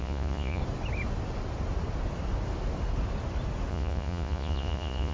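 Steady low background hiss and hum with faint bird calls: two short chirps about half a second in, and a thin steady whistle starting near the end.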